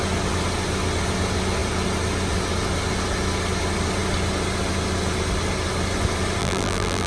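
Steady low engine hum, like an idling engine heard from a distance, even and unchanging throughout.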